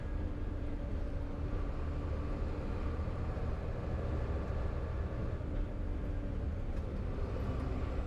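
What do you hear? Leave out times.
A moving vehicle running steadily: a constant low engine and road rumble with a faint steady hum above it.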